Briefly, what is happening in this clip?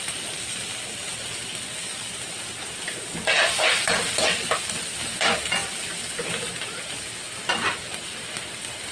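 Julienned ginger and chopped red onion sizzling in hot olive oil in a wok, with a long metal spatula scraping and stirring across the pan in several spells of quick strokes.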